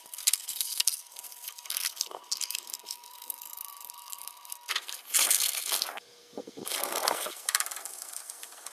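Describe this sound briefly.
Metal swing chain jingling and clinking as it is handled and hooked up, in irregular clusters of sharp metallic clicks.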